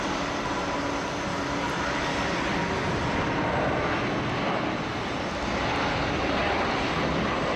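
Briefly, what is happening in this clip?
Jet engines of a Boeing 747-400 running on the ramp: a steady rushing noise with a thin whine, growing gradually louder.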